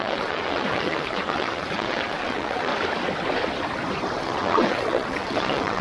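Legs wading through a shallow river, the water splashing and rushing steadily around them, with a few louder splashes from about four and a half seconds in.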